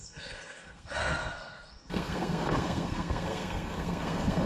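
Specialized Turbo Levo electric mountain bike riding down a woodland dirt trail: steady rolling noise of tyres on dirt and leaf litter, with occasional sharp knocks as the bike rattles over bumps. It starts abruptly about two seconds in, after a quieter stretch.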